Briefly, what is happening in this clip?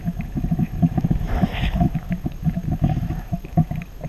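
Muffled underwater noise picked up by a submerged camera in its waterproof housing.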